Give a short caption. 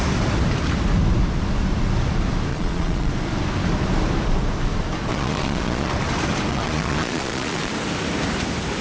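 Sea surf washing against rocks, with wind buffeting the microphone as a low rumble.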